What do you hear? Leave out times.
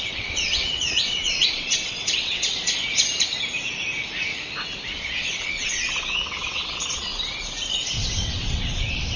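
Outdoor bird chorus: many small birds chirping and calling over one another in quick, high chirps.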